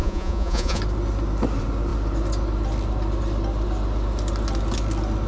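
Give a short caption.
Fishing boat's engine running with a steady low drone, with scattered light clicks and taps over it.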